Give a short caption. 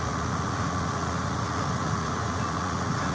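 Diesel engine of a crawler excavator running steadily. After a cut, an excavator works, loading soil into a dump truck.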